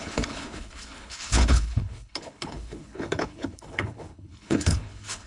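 Irregular knocks, clicks and rattles of hard objects being handled, with two heavier thumps, one about one and a half seconds in and one near the end.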